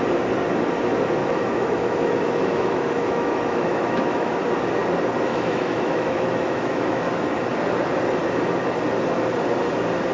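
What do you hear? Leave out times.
Kent KGS-620 AHD surface grinder running: a steady mechanical hum with a few held tones over it.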